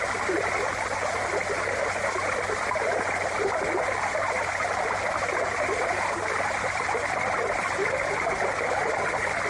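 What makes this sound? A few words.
water splashing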